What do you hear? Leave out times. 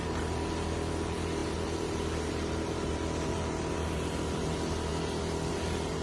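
Towed wood chipper running steadily at working speed: a loud, even engine drone with a deep hum.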